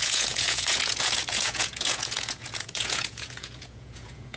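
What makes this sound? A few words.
card pack wrapper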